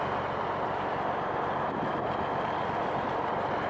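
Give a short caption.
Fishing boat's engine running steadily at sea, with a constant rush of wind and water.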